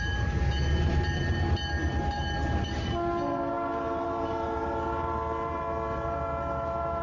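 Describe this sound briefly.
Diesel locomotives' multi-chime air horn sounding as they pass.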